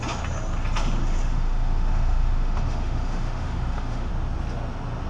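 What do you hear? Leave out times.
Steady low hum of factory machinery, with a handful of sharp metallic clinks and clanks as steel chain and bars are handled at a tobacco bale press.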